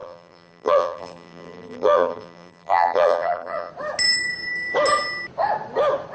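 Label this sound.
dog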